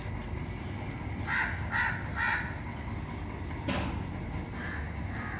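A bird calling three times in quick succession, about half a second apart, with two fainter calls near the end, over a steady low hum. A light knock sounds about three and a half seconds in.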